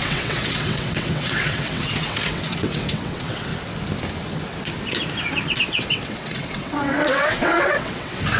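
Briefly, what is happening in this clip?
A chicken clucking.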